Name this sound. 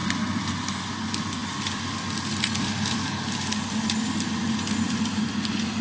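skidder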